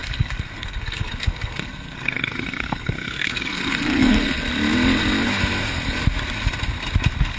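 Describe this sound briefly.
Enduro dirt bike engine running and revving up and down on a rough forest trail, recorded from the handlebars.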